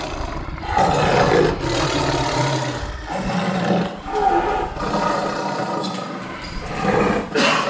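A big cat, such as a tiger, roaring loudly over and over, one rough roar after another with short breaks.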